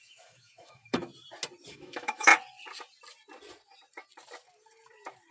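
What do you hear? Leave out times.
Scattered clinks and knocks of metal parts and tools being handled while fitting a new oil filter to a van engine.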